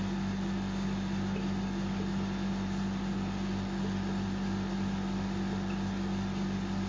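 Steady low electrical mains hum over faint room hiss.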